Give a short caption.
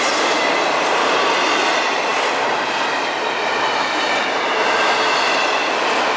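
Double-stack intermodal container cars of a long freight train rolling steadily past, a continuous rumble with the wheels clattering over the rail joints.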